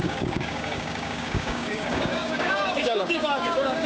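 A man's voice speaking over a steady background rumble and hum from an open-air gathering, with a burst of low microphone rumble at the very start; the speech becomes clear about halfway through.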